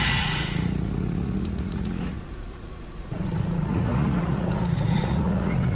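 A small vehicle's engine running and revving up and down, broken by a short gap partway through.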